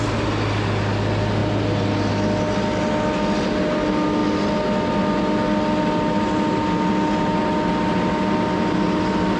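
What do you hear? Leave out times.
Tracked feller buncher running, its diesel engine and hydraulics giving a steady drone with whining tones as it moves and swings its felling head up to a tree.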